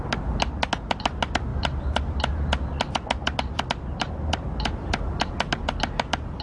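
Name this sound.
practice pad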